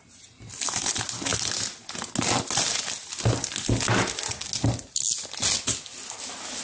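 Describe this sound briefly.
Clear plastic wrapping being slit with a small blade and stripped off a cardboard smartphone box.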